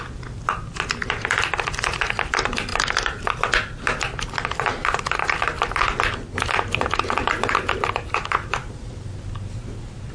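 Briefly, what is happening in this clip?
Fingers rapidly tapping and clicking on the keycaps of a small mechanical keyboard held close to the microphone, a dense patter of clicks.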